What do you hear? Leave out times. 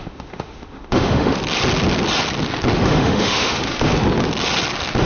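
A 1.1-inch, 56-shot consumer fireworks cake of silver chrysanthemum and glitter willow shells firing. It opens with a short lull of scattered crackles.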